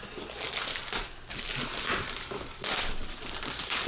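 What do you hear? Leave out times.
Clear plastic wrap crinkling and crackling as it is peeled and pulled off a cardboard headphones box, in irregular rustles with a few sharper crackles.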